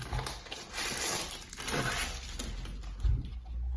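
Plastic protective sleeve rustling and crinkling as a drone's remote controller is pulled out of it, with a low bump about three seconds in.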